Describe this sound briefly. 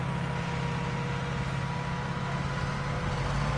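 Heavy diesel engines of a bogged-down, hay-laden Volvo FH truck and the tractor towing it, running hard under load, their revs rising and falling several times as the truck is dragged out of the mud.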